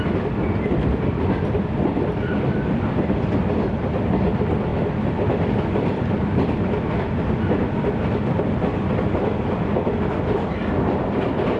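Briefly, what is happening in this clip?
JNR 113 series electric multiple unit running at speed, heard from inside the carriage: a steady rumble of wheels and bogies on the rails.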